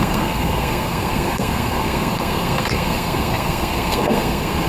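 Diagonal cutters clicking and snipping at a lawn mower's recoil pull cord: a few sharp, separate clicks, the loudest about three seconds in.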